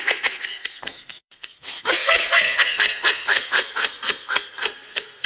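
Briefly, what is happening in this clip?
Several people laughing hard in rapid, repeated bursts.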